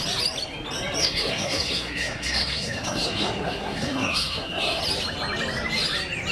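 A caged long-tailed shrike (cendet) singing a long, rapid, varied run of chirps and trills, over background chatter of voices.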